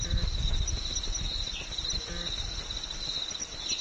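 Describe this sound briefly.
Black silkie rooster crowing.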